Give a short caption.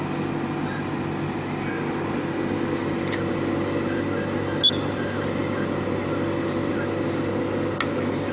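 Tokheim outdoor payment terminal: a few clicks as a card goes into the reader.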